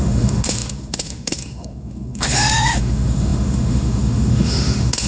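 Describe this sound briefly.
CO2-powered BB guns firing.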